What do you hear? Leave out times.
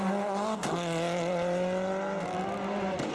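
Ford Escort WRC and RS Cosworth rally cars' turbocharged four-cylinder engines driven hard. The pitch climbs through each gear and drops back at the shifts.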